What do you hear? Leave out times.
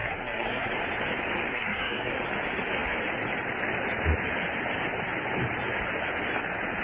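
Steady hiss of an old, band-limited sermon recording.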